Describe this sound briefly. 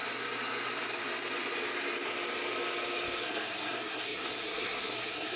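A steady mechanical hum with a constant hiss over it, holding the same few tones without change.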